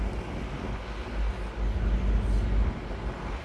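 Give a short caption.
Road and traffic noise from a moving open-top sightseeing bus: a steady mix of bus engine and passing traffic with a heavy, uneven low rumble.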